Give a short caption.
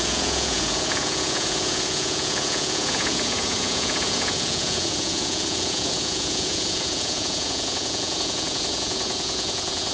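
Small model twin-cylinder double-acting oscillating engine running on compressed air: a fast, steady hiss of exhaust beats.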